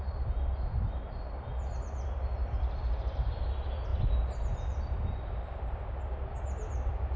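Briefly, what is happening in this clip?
Small songbirds chirping in series of short, falling notes over a steady hum of road traffic.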